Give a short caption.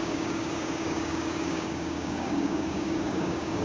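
High-pressure washer jetting water onto the underside of a raised car.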